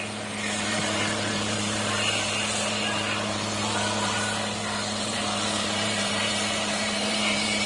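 Tractor diesel engines working hard at a steady, unchanging drone as a John Deere 4440, with its turbocharged six-cylinder diesel, drags a weighted pulling sled under heavy load.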